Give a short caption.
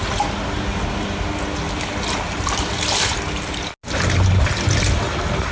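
Hands swishing amaranth greens in a steel basin of water, with splashing and trickling.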